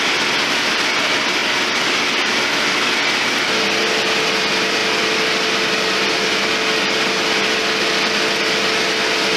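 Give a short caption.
Steady whir of a 70mm film projector and its film platters running in a cinema projection booth, with fan noise.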